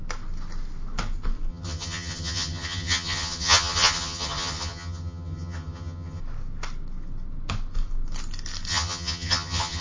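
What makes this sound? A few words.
card pack wrapper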